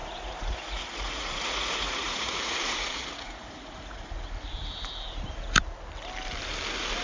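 Water spray from an oscillating garden sprinkler hissing onto soil and plants, swelling and fading twice. A single sharp click comes about six seconds in.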